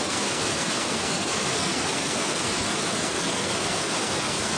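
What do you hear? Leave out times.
Waterfall and its stream rushing over rock cascades, a steady, unbroken hiss of white water.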